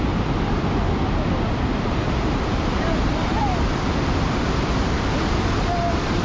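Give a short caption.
A large river waterfall in heavy flow: a loud, steady rush of falling water, deepest in the low end.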